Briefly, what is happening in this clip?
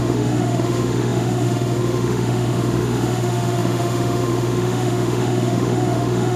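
A rice combine harvester's engine running steadily at a constant speed, with an even, unchanging hum.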